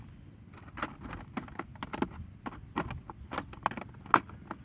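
Thin plastic bottles being handled: irregular sharp clicks and crackles of the plastic, with one louder click a little after four seconds in.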